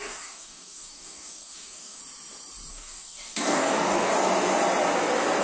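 Handheld gas torch: a faint hiss, then about three and a half seconds in the flame comes on suddenly with a loud, steady hiss.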